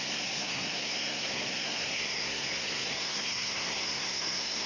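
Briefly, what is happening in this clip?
Lake water overflowing a long stone weir and pouring down its rock face in broad, shallow sheets: a steady, loud rushing of falling water.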